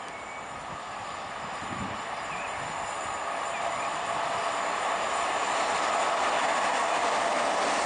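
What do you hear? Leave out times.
Intercités passenger train of Corail coaches passing through the station at speed, its wheels running on the rails.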